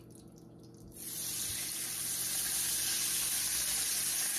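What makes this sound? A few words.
frying pan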